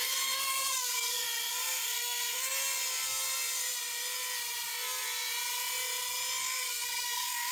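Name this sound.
drone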